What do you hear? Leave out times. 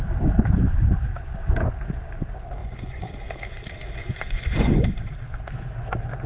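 Underwater sound picked up by a camera beneath the sea surface: a low rumble of moving water as the diver swims and reaches along the seabed.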